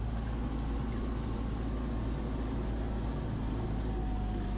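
Tractor engine running steadily under load while shredding sunflower stalks with a stalk mulcher: a loud, even low drone with no change in speed.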